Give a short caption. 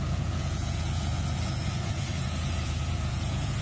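Kansas City Southern diesel locomotives passing at close range on a freight train: a loud, steady, deep engine drone.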